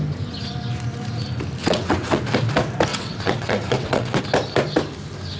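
A rapid run of about fourteen sharp clicks, roughly four or five a second, with a brief pause near the middle.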